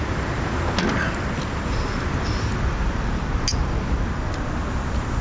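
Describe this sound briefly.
Steady outdoor traffic noise with a deep, continuous rumble, and a few light clicks over it.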